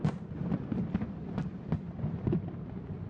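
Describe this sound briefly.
Aerial fireworks going off.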